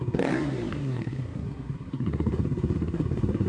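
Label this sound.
motorcycle engine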